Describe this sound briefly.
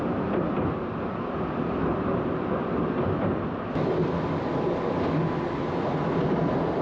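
Chichibu Railway electric train heard from inside the car while running: steady wheel-on-rail rumble with clickety-clack over the rail joints.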